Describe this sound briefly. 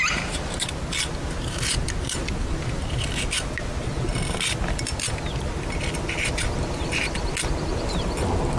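Birds calling in short chirps several times, over a scatter of sharp clicks and taps from food being handled and cut with a cleaver.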